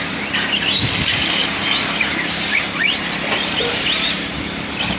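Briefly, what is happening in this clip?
Several 1/8-scale electric RC buggies running on a dirt track, their brushless motors whining in short rising and falling sweeps as they accelerate and brake, over a steady low hum.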